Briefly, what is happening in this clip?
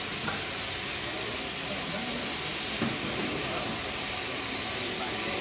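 Cauliflower, carrots and green beans sautéing in butter in a frying pan on a gas burner: a steady sizzling hiss.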